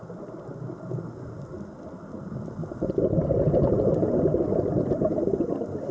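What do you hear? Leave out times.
Scuba diver breathing through a regulator, heard through an underwater camera housing: two long bubbling exhalations, each ending in a short hiss.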